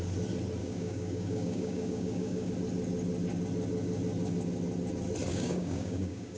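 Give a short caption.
Swapped-in 5.3-litre LS V8 in a 1983 Oldsmobile Cutlass running through a 2.5-inch exhaust with Flowmaster Super 44 mufflers, heard close to the tailpipe at floor level. The exhaust note is steady with a couple of brief dips.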